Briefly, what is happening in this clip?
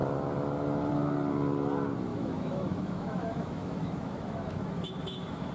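Mixed road traffic on a steep mountain hairpin: engines of cars, motorcycles and a light truck running under load up the grade.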